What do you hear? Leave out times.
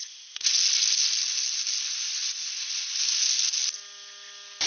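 CNC plasma cutter torch cutting mild steel plate.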